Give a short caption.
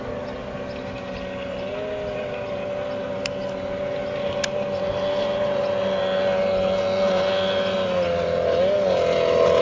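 Outboard motor of a small racing boat running flat out, a steady high-revving engine note.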